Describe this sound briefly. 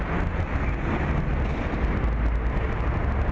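Street traffic: cars passing close by, with a heavy, fluctuating low rumble of wind on the microphone.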